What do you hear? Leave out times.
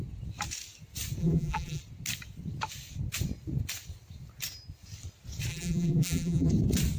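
Machete cutting through ferns and brush: over a dozen sharp, irregular chopping strokes, with low rustling of the vegetation between them.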